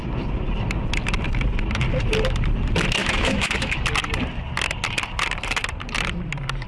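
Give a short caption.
Vehicle in motion heard through a dashcam microphone.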